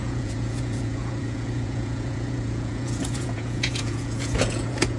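Steady low mechanical hum from a fan or motor in the room, with a few faint light taps in the second half as test spoons are handled and set down on the bench.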